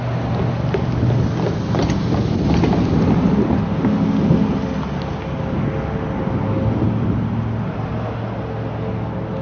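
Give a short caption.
Diesel freight locomotive approaching slowly, its engine running with a steady low hum, mixed with wind buffeting the microphone.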